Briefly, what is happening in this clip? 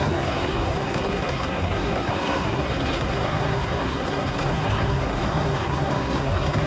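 Coconut shell charcoal carbonization plant machinery running with a steady, even mechanical noise.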